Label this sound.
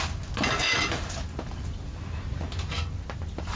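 pot and spoon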